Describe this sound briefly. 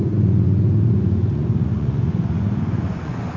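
Street traffic.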